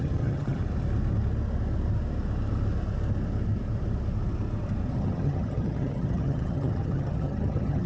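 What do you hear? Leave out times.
Cessna 152's four-cylinder Lycoming engine running at low power, idling the propeller as the plane taxis, heard from inside the cabin.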